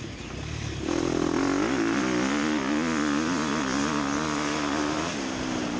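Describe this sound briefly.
Dirt bike engine heard from on the bike, revving up and dropping back again and again as it accelerates hard and comes off the throttle around a motocross track. The pitch climbs under throttle and falls away several times.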